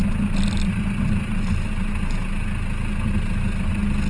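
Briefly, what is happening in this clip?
Off-road 4x4's engine running steadily as it drives slowly, heard from inside the cabin as an even, low drone.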